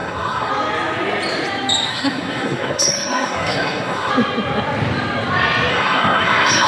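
A basketball bouncing on a hardwood court in a large, echoing gym, with players' voices and a few short high squeaks.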